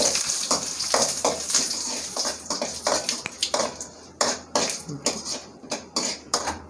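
Metal spoon scraping and clinking against an aluminium kadai in short, irregular strokes, stirring mustard seeds and chana dal in hot oil.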